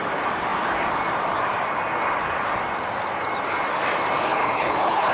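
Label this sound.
jet airliner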